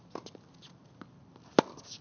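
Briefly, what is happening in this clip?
Tennis rally on a hard court.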